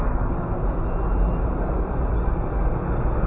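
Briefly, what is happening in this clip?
Car driving noise heard inside the cabin through a dashcam microphone: a steady low rumble of engine and tyres on the road.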